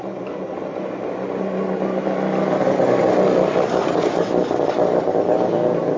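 A motor vehicle's engine passing along the road, growing louder to a peak about two and a half to three and a half seconds in, then fading.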